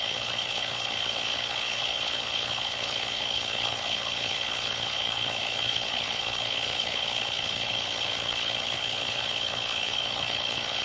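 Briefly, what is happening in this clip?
Parkside 20 V cordless tyre inflator running steadily with a high-pitched whine, pumping up a deflated motorcycle tyre as the pressure climbs from about 1.6 to 2.2 bar.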